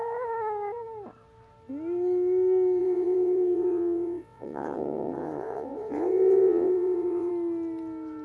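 Old Chihuahua howling at a siren: a first howl that drops off sharply, then two long, steady howls of a couple of seconds each, with a short rough sound between them. The siren's steady tone runs underneath.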